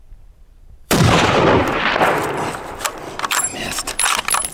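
A single rifle shot from a scoped hunting rifle about a second in, sharp and loud, its report echoing and dying away over about a second. A scatter of sharp clicks and knocks follows.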